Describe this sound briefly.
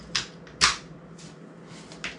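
Metal camera support gear being handled, taken apart and set down on a tile floor: a tripod head, slider and quick-release mounts clicking and clacking at irregular intervals, sometimes several knocks in quick succession, over a steady low hum.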